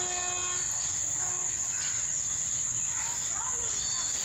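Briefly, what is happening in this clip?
Crickets shrilling steadily in one high, unbroken tone.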